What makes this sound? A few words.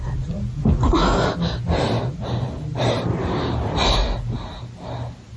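breathing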